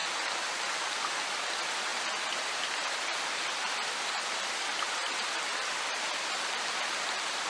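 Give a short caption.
Light rain falling, a steady even hiss of drops that does not change.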